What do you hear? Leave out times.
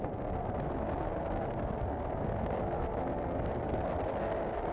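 Honda CBF1000 inline-four motorcycle cruising at steady speed, heard as a constant rush of wind on the microphone mixed with engine and road noise.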